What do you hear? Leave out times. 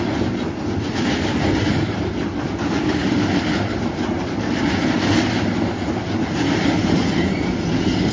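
Wagons of a long freight train rolling past.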